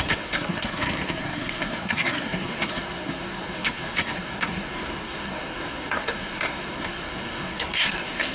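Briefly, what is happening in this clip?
Steel K98 bayonet and its metal scabbard being handled and sheathed on a concrete floor: scattered metal clicks, knocks and scrapes.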